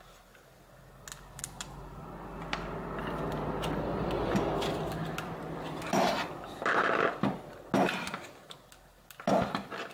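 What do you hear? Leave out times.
Hand-disassembly of an old Bosch hammer drill: a screwdriver working Phillips screws out of the plastic housing, with a run of sharp clicks and light metallic clinks as small screws and a plastic cord clamp are set down and the housing is handled.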